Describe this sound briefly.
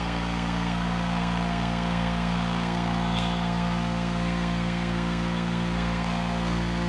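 Steady low electrical hum.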